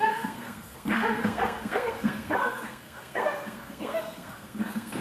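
A dog barking, a run of short barks that each fall in pitch, coming roughly every half second to a second.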